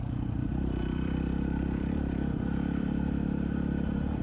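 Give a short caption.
Dirt bike engine running under way, its pitch rising and falling with the throttle.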